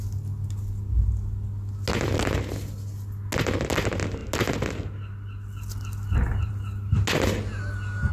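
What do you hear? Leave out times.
Bantam chickens pecking close to the microphone.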